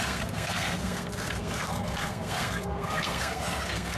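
Hands smearing wet mud plaster on the inside of an unfired clay oven pot: a series of brief scraping rubs at uneven spacing.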